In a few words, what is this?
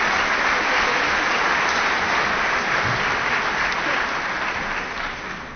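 audience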